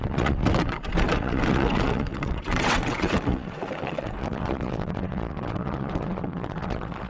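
A car running off the road across dirt and grass: heavy jolting and rattling of the body, with dirt and gravel pattering against it. A loud burst comes about two and a half seconds in, then a steady hum, and the noise stops abruptly near the end.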